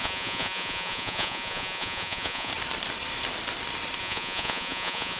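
Small rusty metal parts clicking and scraping against each other and the pan as they are turned over in a shallow bath of vinegar, a scatter of light clicks over a steady hiss.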